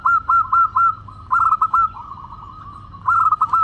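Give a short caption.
Zebra dove (perkutut) cooing in bursts of rapid staccato notes.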